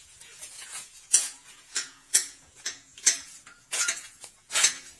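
Irregular sharp metallic clinks, about six in a few seconds: a spanner knocking against the bolts and steel frame of a manual paving-block press as the mould-box bolts are undone.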